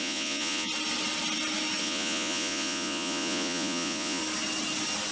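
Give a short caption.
Handheld leaf blower running at full speed.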